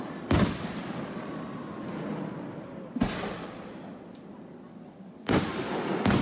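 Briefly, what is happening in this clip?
Aerial firework shells bursting overhead: six sharp bangs spaced irregularly.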